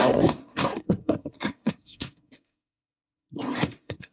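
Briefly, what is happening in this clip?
Sliding-blade paper trimmer cutting cardstock.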